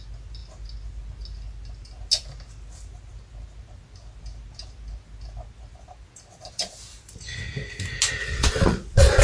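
Mat board and paper being handled and shifted on a tabletop: a few faint small clicks at first, then rustling and scraping from about seven seconds in, with a sharp knock shortly after nine seconds.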